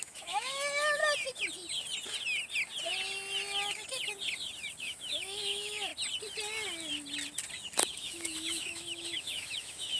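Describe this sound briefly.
A flock of young white Leghorn chickens peeping continuously, a dense stream of quick, high, down-sweeping cheeps.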